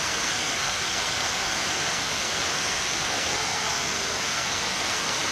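Steady, even hiss of Boeing 787 flight-deck background noise, the rush of cockpit ventilation air and equipment fans with the engines at idle, unchanging throughout with a faint thin tone.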